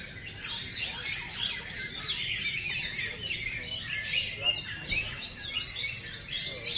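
Many caged songbirds, the contest's green leafbirds (cocak hijau), singing at once in a dense, continuous chorus of overlapping chirps, whistles and squawks.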